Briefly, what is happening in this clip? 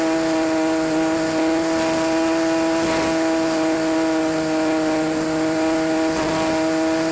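Propeller and motor of an RC model plane droning steadily at cruise throttle, heard from a camera mounted right behind the propeller.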